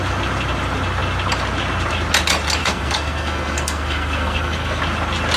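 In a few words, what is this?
sawmill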